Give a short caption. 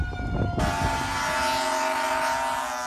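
Fire engine sirens wailing as the trucks respond, the pitch rising and falling in long, uneven sweeps.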